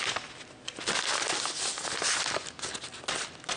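Paper envelope being handled: crinkling, rustling paper with several sharp snaps, the sharpest about two-thirds of the way through.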